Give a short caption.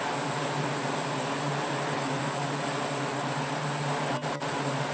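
Northrop Grumman E-2 Hawkeye's twin Allison T56 turboprop engines running on deck, propellers turning with a loud, steady hum that does not change in pitch.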